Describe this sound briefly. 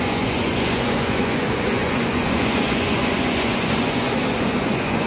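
Steady roar of jet aircraft noise on an airport apron, with a thin high whine running over it.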